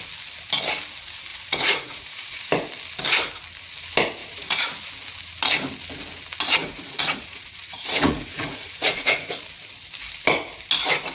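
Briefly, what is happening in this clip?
Nasi goreng frying in a wok, with a steady sizzle, while a metal spatula stirs and tosses the rice, scraping and clanking against the pan.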